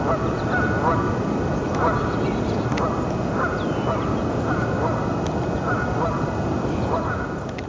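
Geese honking repeatedly over a steady noisy background, fading out near the end.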